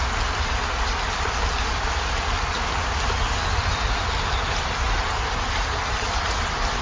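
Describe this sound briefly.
Steady hiss of background noise with a low rumble underneath and a few faint scattered ticks.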